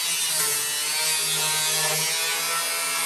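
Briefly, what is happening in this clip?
A small handheld power tool cutting into a rusty steel body panel, running with a steady whine whose pitch sags and recovers as it bites.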